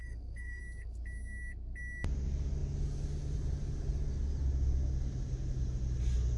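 Car's reverse-gear warning beeps, a high beep about twice a second over the low engine hum. About two seconds in they stop, and the car drives forward with a steady low engine and road rumble.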